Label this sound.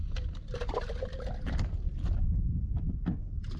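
water jerrycan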